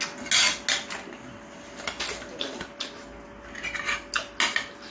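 Metal chopsticks clicking and scraping against a stainless steel bowl of noodles: a handful of sharp clinks, the loudest about half a second in and two more close together around four and a half seconds in.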